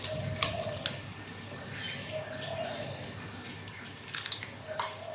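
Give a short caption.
Rice-flour-coated crinkle-cut potato fries going into hot oil and starting to fry.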